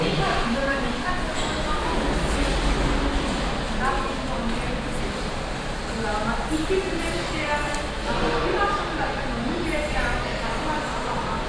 Inside a passage with stores for more expensive clothes, a hair stylist and some doctors. A modernistic, cold reverbing stone and glass architecture.
An artificial laugh in an empty atmosphere. In the distance the clock bell play of the shopping zone.
Projekt - Stadtklang//: Hörorte - topographic field recordings and social ambiences
Essen, Germany, 9 June